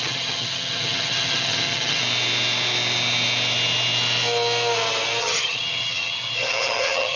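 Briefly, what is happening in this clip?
Hempel IH25 automatic wood-turning lathe running with a steady hum and high whine while its knives cut a small wooden part.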